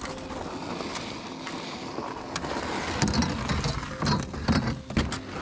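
Loaded canoe hull sliding and scraping over snow and ice as it is pushed toward the water. A steady rushing scrape gives way about three seconds in to a series of bumps and knocks.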